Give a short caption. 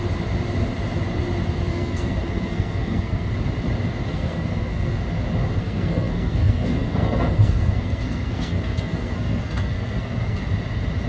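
Amtrak Northeast Regional passenger train running through a tunnel, heard from inside the rear car. The wheels on the rail make a steady rumble under a constant high tone.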